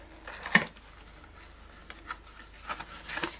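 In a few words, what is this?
packaging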